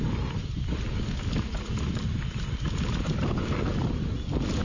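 Mountain bike riding down a rough dirt trail: tyres rumbling over the ground, with a constant rattle and clatter of the bike over bumps.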